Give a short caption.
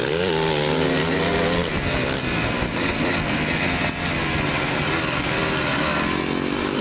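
Off-road dirt bike engine riding a trail, its note climbing and dropping again and again as the throttle opens and closes through the gears.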